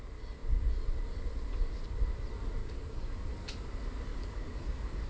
stilte ? met de trein op de achtergond
Leiden, The Netherlands, 2 September 2011